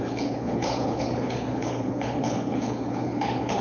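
Light, irregular clicks and rustles from fingers and a plastic comb working through long hair, over a steady low room hum.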